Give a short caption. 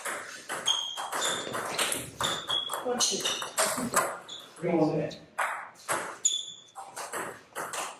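Table tennis rally.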